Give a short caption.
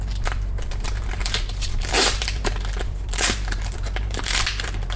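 Foil wrapper of a Panini Select trading card pack being torn open and crinkled by hand: irregular crackling and ripping.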